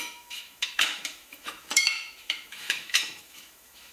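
Tire irons clinking and clanking against a spoked motorcycle wheel's metal rim and spokes as the tire is levered off the rim. A string of sharp metallic clinks that ring briefly, the loudest about once a second, thinning out near the end.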